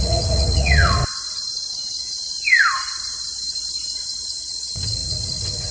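Steady high buzzing of jungle insects, with birds warbling over it at first. Two quick falling whistles come about a half and two and a half seconds in, the second the loudest.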